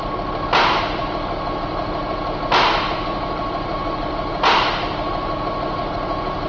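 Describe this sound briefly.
2006 Hino J08E inline-six diesel engine idling steadily.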